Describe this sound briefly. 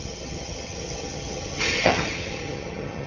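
Stainless-steel railcar toilet flushing.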